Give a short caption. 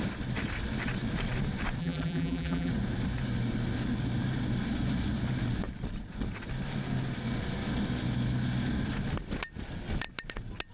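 Rally car engine running under load, with road and wind noise inside the cabin, as the car drives off-road.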